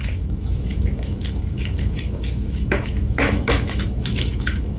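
Fish sauce poured into a pot of fish, dripping and splashing lightly in small irregular drops, with a few sharper drips a little past halfway.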